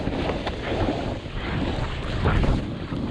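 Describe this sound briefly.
Wind rushing over a GoPro action camera's microphone, with a snowboard scraping and hissing over firm snow. The sound swells and eases several times as the rider carves turns down the slope.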